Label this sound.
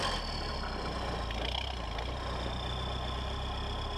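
diesel engine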